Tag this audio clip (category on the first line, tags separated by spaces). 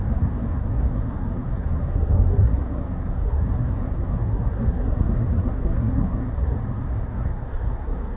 Soundscapes > Nature
phenological-recording field-recording natural-soundscape soundscape meadow alice-holt-forest nature raspberry-pi